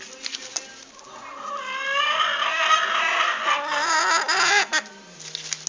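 Hen giving a long, wavering call that swells in about half a second in and lasts nearly four seconds, with a few light clicks just before it.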